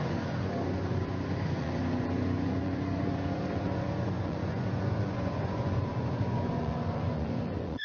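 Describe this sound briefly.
Truck engine running steadily with small rises and falls in pitch.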